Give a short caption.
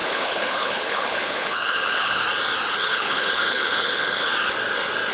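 Electric heat gun running steadily, its fan blowing hot air to shrink marine heat-shrink crimp connectors on the wiring.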